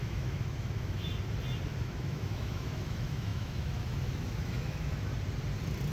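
Rush-hour gridlock of scooters and cars: a steady low rumble of many small motorbike engines idling and creeping along together.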